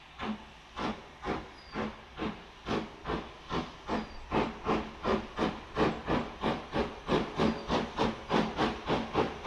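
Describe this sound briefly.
Steam locomotive 2890 Douglas working hard as it approaches hauling coaches.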